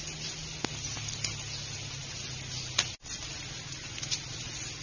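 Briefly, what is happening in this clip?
Fresh garden vegetables being harvested by hand.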